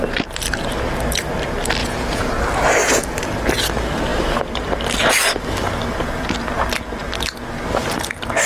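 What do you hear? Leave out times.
Close-miked eating of a soft cream-filled pastry: bites, chewing and wet mouth and lip smacks in a quick irregular run, with a few louder, longer bites.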